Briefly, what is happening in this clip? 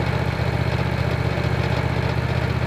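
Wood-Mizer LX150 bandsawmill's engine running steadily at an even speed, with a couple of faint clicks.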